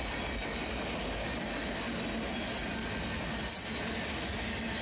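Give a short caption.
Freight train cars rolling past close by, steel wheels rumbling and clacking over the rails in a loud, steady stream.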